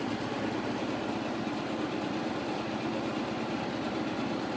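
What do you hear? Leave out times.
Briggs & Stratton small single-cylinder engine on a restored Suffolk Colt cylinder lawnmower running steadily and smoothly after starting on the first pull.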